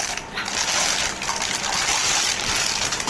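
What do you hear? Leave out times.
Clear plastic packaging bag crinkling in irregular rustling bursts as it is handled during unwrapping.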